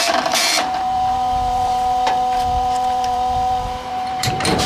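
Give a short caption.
Hydrogen refuelling station running during an active fill, with a steady hum made up of several fixed tones.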